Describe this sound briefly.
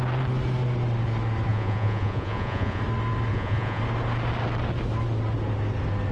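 Open-wheel single-seat race car's engine at speed on a track, its note rising and falling again and again as the car accelerates, shifts and slows through the corners. Wind buffets the onboard microphone.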